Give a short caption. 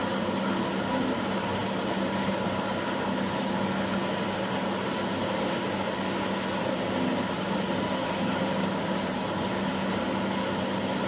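Rotational moulding machine for plastic wheelbarrows running: a steady mechanical hum with a low drone and a fainter higher tone over it, unchanging throughout.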